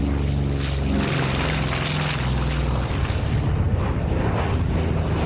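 Two Pratt & Whitney R-2800 radial engines of a Douglas A-26 Invader running at high power as the bomber takes off and flies past, a steady engine drone with propeller noise over it.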